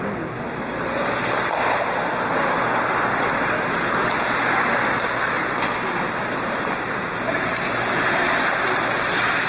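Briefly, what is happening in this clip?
Reverberant ice-hockey practice noise.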